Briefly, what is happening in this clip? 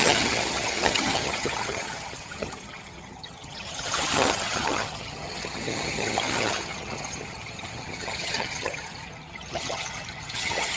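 Small ripples lapping at the water's edge on a calm shore.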